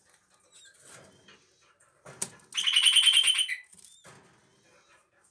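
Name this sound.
parakeet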